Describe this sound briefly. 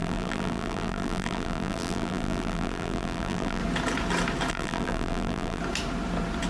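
Vintage black sewing machine stitching a seam through orange fabric.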